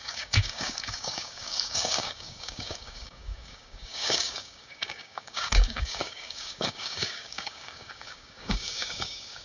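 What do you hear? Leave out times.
Footsteps crunching on dry leaves and gravel, with scattered clacks of rocks being picked up and set down on a row of stones.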